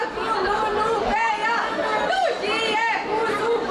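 Speech only: a woman talking over a microphone, with other voices chattering around her.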